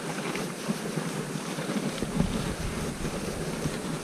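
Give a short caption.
Mountain bike in motion: tyres rolling over gravel and dirt with small rattles from the bike, and wind buffeting the action camera's microphone.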